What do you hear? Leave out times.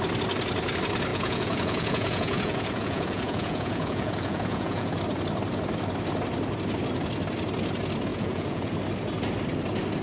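British Rail Class 50 diesel locomotive's English Electric V16 engine running steadily at the platform.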